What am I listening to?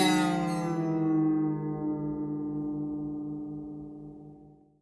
Sound effects > Other
TOONBoing-Samsung Galaxy Smartphone, CU Guitar, Boing, Down Nicholas Judy TDC
A guitar boing down.
boing, Phone-recording